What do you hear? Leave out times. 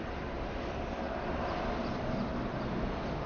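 Street ambience: a steady rumble of traffic.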